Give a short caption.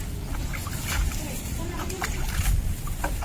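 Steady low rumble of wind buffeting the microphone, with scattered light rustles and clicks from the handling of the animal on the dry grass.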